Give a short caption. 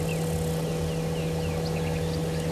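Birds chirping and calling in many short, quick notes, scattered throughout, over a steady low hum.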